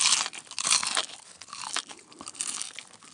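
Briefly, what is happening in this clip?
Close-up crunching and chewing of crispy honey-glazed fried chicken.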